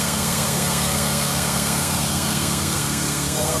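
Honda EU16i inverter generator's small single-cylinder four-stroke engine running at a steady speed, an even, unchanging hum.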